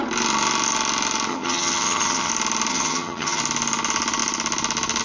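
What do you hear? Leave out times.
Prize wheel spinning fast, its pointer flapper clicking against the rim pegs in a rapid, continuous rattle that starts abruptly.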